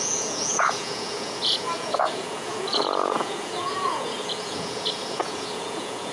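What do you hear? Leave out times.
Hen and chicks in a dust bath.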